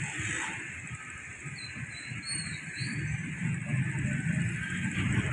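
Low rumble of an approaching diesel locomotive, growing louder in the second half, with a few short bird chirps about two to three seconds in.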